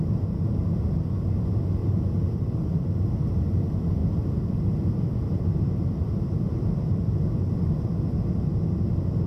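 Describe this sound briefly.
Boeing 747 cabin noise on final approach: a steady, deep rumble of engines and rushing air that holds even throughout.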